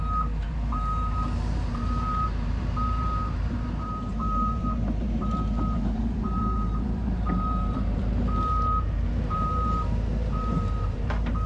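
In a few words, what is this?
excavator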